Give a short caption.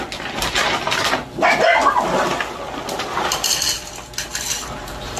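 Dry dog kibble clicking and rattling as it is scooped from a large plastic food bag into a bowl, with the bag rustling.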